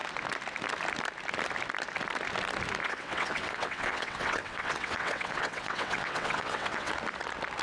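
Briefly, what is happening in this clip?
A large crowd applauding, steady dense clapping of many hands that keeps on without a break.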